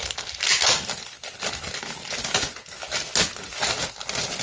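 Plastic packaging crinkling and rustling in the hands in irregular bursts, loudest just under a second in.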